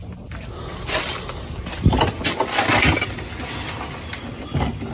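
A few scattered clicks and knocks over faint background noise, the sharpest about three seconds in.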